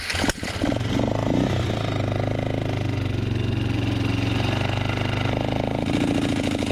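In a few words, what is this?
ATV engine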